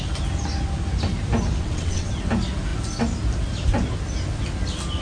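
Chickens clucking and small birds chirping in the background over a steady low rumble, with light rustling and clicks as lettuce and herbs are handled.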